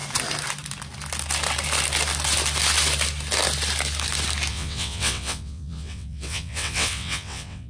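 Thin plastic zip-lock bags of diamond-painting drills crinkling and rustling as they are handled, in irregular crackles with brief quieter pauses about five and a half and seven and a half seconds in.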